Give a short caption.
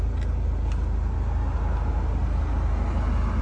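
Turbocharged 2.0-litre four-cylinder engine of a 2009 Chevy HHR SS idling steadily, a low even hum.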